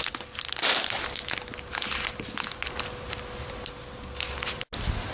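Plastic wrapping crinkling and crackling in irregular bursts as a horse head mask is handled inside it. The crackling stops abruptly near the end.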